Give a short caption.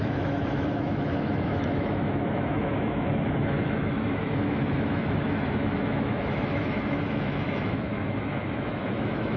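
Soap production line machinery running.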